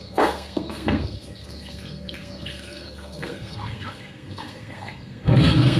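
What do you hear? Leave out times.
Coconut being grated by hand into a steel bowl.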